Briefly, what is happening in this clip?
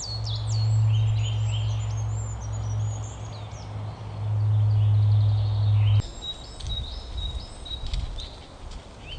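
Several songbirds singing and calling in a conifer forest, many overlapping short chirps and trills.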